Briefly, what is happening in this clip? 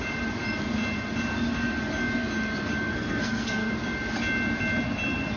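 Freight cars of a CSX mixed freight train rolling past at steady speed, wheels clacking over the rail joints with a continuous low rumble. Steady high-pitched ringing tones sit over the rumble.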